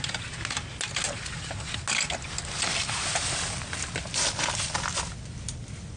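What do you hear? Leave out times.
Metal hurricane lantern being handled: a string of sharp clinks and clicks from its wire handle and frame, with soft rustling between.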